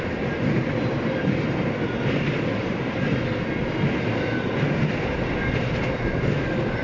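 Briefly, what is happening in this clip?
Freight cars of an intermodal stack train rolling past at steady speed: a continuous rumble with clattering wheels over the rail joints and a few brief, faint wheel squeals.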